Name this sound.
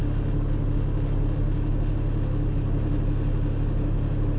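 truck engine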